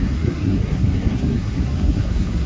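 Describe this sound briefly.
Boeing 757-300 cabin noise while taxiing: a steady low rumble from the engines and the airplane rolling, with a few faint clicks.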